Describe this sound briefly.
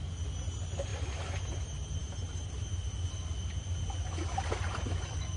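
Steady low outdoor rumble.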